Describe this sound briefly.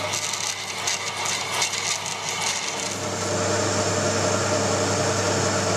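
Metal lathe running while a carbide tool takes a facing cut on a turned metal part.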